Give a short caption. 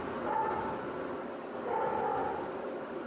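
A dog barking and yipping in repeated short bursts.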